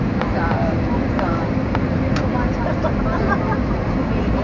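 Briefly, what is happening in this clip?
Steady low roar inside the cabin of an Airbus A321 airliner descending on approach, engines and airflow, with indistinct passenger voices underneath and a few scattered clicks.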